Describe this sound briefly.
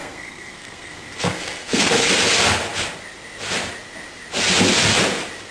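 Polystyrene bean-bag beads rustling and swishing in a bathtub as a kitten scrambles and burrows through them, in about six separate bursts.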